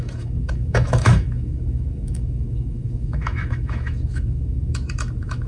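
Small metallic clicks and taps of a screwdriver and screws on a metal drive bracket as it is screwed onto an SSD, with a sharp knock about a second in and scattered lighter clicks later.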